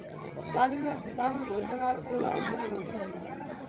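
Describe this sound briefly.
People talking, several voices overlapping in indistinct conversation.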